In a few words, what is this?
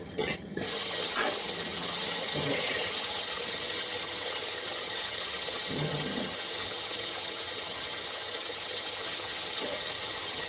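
frying pan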